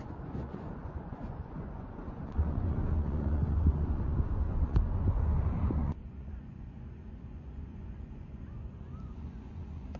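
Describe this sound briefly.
Outdoor ambience in several cut-together shots.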